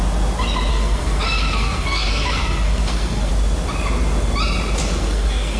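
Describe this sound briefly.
Peregrine falcon nestlings begging during a feed: a string of short, high, slightly falling calls that come in clusters, over a low steady hum.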